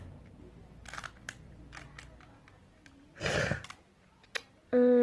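Plastic Rubik's Cube layers being twisted by hand: a run of quick sharp clicks and clacks, with a short noisy rush about three and a half seconds in. About five seconds in, a steady hummed note from the boy starts.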